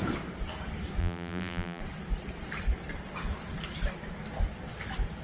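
Shallow creek water trickling and splashing around wading feet, with dull thumps of steps roughly every half second.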